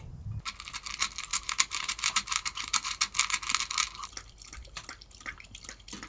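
A dog lapping from a stainless-steel bowl: quick, wet clicks and splashes that start about half a second in, come thickest for a few seconds, then grow lighter.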